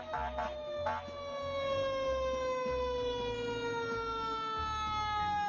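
Fire engine siren on an aerial ladder truck, one long tone winding slowly down in pitch, starting to wind back up near the end.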